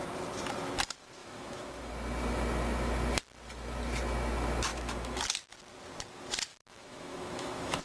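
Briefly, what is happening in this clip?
Scattered light clicks and knocks of a rifle and its rail-mounted plastic bipod being handled, over a steady hiss.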